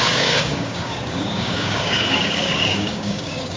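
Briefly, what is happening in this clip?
Drag-racing truck's engine at full throttle down the eighth-mile strip.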